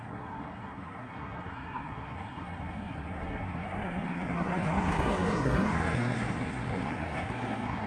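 A road vehicle passing on the bridge: engine and tyre noise swell to a peak about five and a half seconds in and then fade, over a steady traffic hum.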